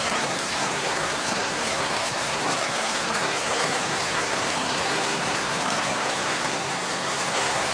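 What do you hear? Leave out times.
Steady rain falling, a dense even hiss of many drops that holds at the same level throughout.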